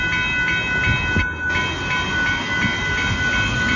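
Railroad crossing bell ringing rapidly, about three strikes a second, as the crossing gates rise once the freight train has cleared, over a low rumble.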